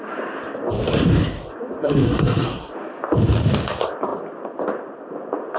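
Handling noise from a handheld microphone being carried: three rustling, thudding stretches of under a second each in the first four seconds, then a few faint clicks over a low hiss.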